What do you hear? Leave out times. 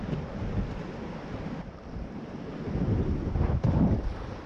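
Steady rush of a fast, swollen whitewater river, with wind buffeting the helmet-camera microphone.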